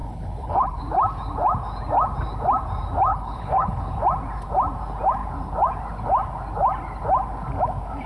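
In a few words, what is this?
animal call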